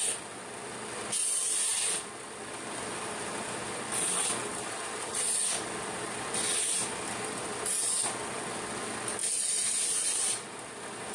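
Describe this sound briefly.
Harbor Freight bench belt sander running steadily while a piece of wood is pressed against the moving belt again and again.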